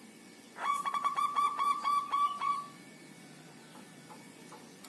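Zebra dove (perkutut) singing one phrase about a second in: a quick rhythmic run of about ten clear cooing notes ending in a longer held note, lasting about two seconds.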